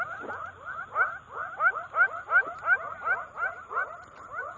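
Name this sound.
frog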